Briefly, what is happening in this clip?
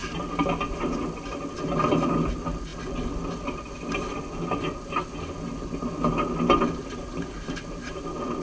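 Tennis balls struck by rackets in a clay-court rally.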